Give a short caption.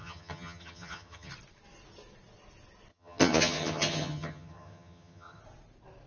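A hand squishing and turning raw chicken gizzards with turmeric and salt in a steel bowl: a run of small, soft, wet squelches.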